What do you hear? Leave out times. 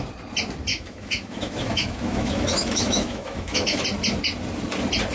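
A flock of domestic canaries in an aviary, chirping in short repeated bursts of calls over the fluttering of their wings.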